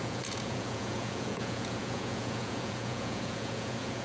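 Steady background hum with a few short clicks from needle-nose pliers being picked up and clamped onto a fishing-hook wire leader: a small cluster about half a second in and a sharper, louder click about one and a half seconds in.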